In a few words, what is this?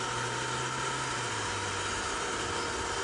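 electric chainsaw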